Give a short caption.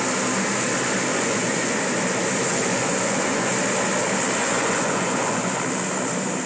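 Lockheed P-3 Orion's four Allison T56 turboprop engines running as it taxis: a loud, steady drone with a high whine.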